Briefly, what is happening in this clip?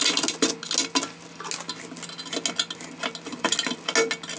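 A scraper blade scraping old wiper remains out of the wiper channel of a sheet-steel CNC way-cover section.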